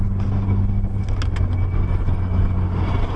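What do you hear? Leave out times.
Steady drone of a car cruising at highway speed, with a low engine hum under road and tyre noise.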